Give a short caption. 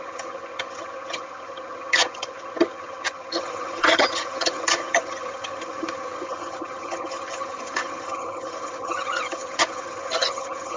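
Kitchen prep sounds: scattered knocks and clicks of a knife on a wooden cutting board and of utensils being handled.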